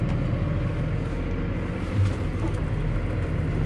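New Holland tractor's diesel engine running steadily, with one brief low thump about two seconds in.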